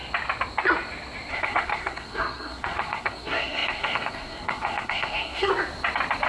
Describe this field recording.
In the park, Frog sound, Ecological pool, Zoom H2n MS+XY